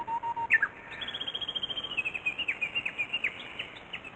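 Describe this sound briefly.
A bird singing.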